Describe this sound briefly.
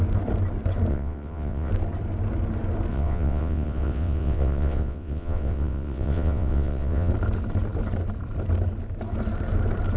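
Mountain bike riding over a rough dirt trail, heard from a camera mounted on the bike or rider: a steady low rumble with frequent knocks and rattles from the bumps.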